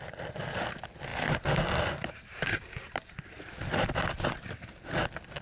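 Irregular scraping, knocking and clicking of stones and a wooden stick as rocks are poked and shifted at a crab hole.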